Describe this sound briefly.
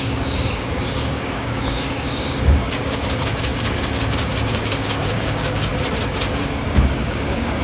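Steady hum of the stall's cooking equipment.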